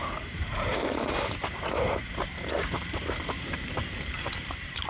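Close-miked eating sounds: a man chewing a mouthful of sauce-dipped fresh greens, with wet smacking clicks at an irregular pace. A brief noisy slurp comes about a second in.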